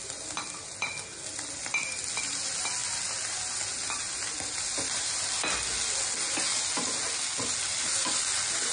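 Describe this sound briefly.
Diced meat frying in a little oil in a nonstick frying pan, sizzling steadily while a wooden spatula scrapes and taps against the pan as it is stirred.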